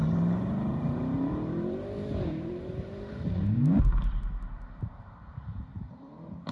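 Car engine accelerating hard, its pitch climbing with two brief drops, then a final quick rise that cuts off in a deep boom about three and a half seconds in; a lower rumble follows.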